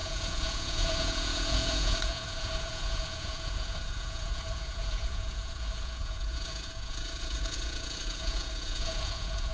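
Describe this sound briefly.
KTM EXC-F 450's single-cylinder four-stroke engine running under way on a rough trail, its note rising and falling a little with the throttle.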